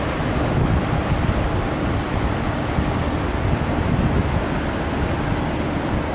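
Steady rush of churning, turbulent water from a power plant's outflow, with a faint steady hum underneath.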